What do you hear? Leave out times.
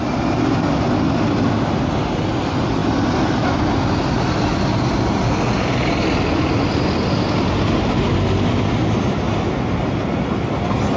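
City street traffic dominated by buses running and passing, a steady dense rumble.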